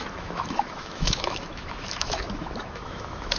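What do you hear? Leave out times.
Double-bladed paddle of a sea kayak dipping into calm water on alternate sides, with repeated small splashes and drips off the blades.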